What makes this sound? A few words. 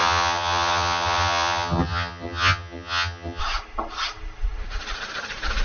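drill, sandpaper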